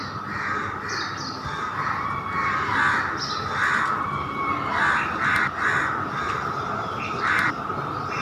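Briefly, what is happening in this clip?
Birds calling: short high chirps repeat throughout.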